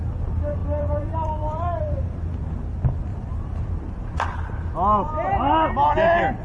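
A single sharp crack as a baseball pitch is met at home plate, followed within about half a second by several voices shouting and cheering for about a second and a half. One voice calls out earlier, before the pitch.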